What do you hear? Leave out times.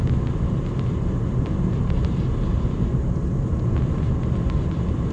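Steady low rumble of engine and tyre noise heard inside a moving car.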